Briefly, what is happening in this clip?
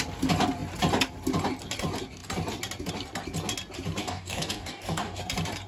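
Old 35 HP Hornsby diesel engine running steadily under its flat belt drive.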